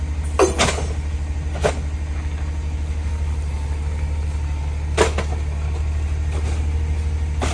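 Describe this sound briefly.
CNG rear-loader garbage truck engine idling steadily, with scattered knocks and thuds as trash bags, boxes and bins are thrown into the rear hopper.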